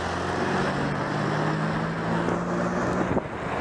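Wind rushing over a helmet-mounted microphone while riding in traffic, with a steady low engine hum from a vehicle close by.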